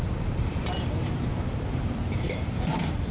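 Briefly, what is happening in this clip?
Steel ladle clinking against stainless steel curry pots while food is served.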